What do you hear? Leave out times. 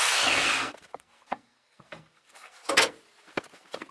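An angle grinder with an abrasive disc grinding the steel head of a hammer, in two long steady runs, the motor winding down after each. Before them come a few hand-file strokes, and after them scattered clicks and knocks of tools and the workpiece being handled.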